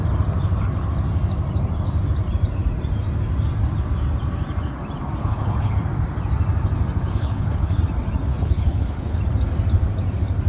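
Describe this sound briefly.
Outdoor dawn ambience: a steady low rumble, with faint, scattered high bird chirps over it.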